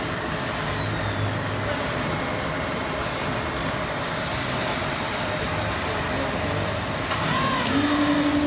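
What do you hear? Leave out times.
Garbage-bag roll-making machine running steadily while its winder makes an automatic roll change, with machine whines that sweep in pitch now and then.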